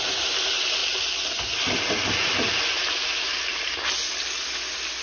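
Frozen crinkle-cut fries sizzling hard in a deep fryer's hot oil: a steady, loud hiss of rapid frying as the frozen potatoes hit the oil.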